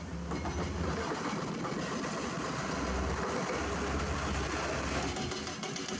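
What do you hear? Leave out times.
Diesel engines of heavy quarry equipment running loud and steady under load: a dump truck and hydraulic excavators working limestone, with a deep engine rumble rising and falling.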